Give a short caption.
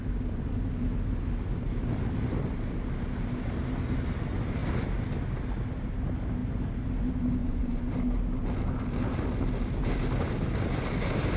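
Wind rushing over the microphone of a vehicle-mounted action camera while driving, over low road and engine rumble.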